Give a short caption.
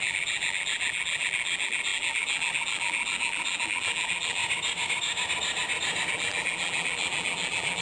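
Roco H0-scale model steam locomotive's sound decoder playing continuous steam chuffing through its small onboard speaker as the model runs, a thin high-pitched rushing sound.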